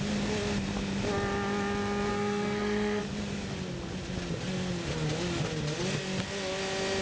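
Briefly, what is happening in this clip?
Sports 2000 racing car's four-cylinder engine heard on board.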